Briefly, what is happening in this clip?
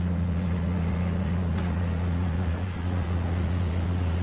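Heavy diesel engine of an earthmoving machine running under load with a deep, steady drone.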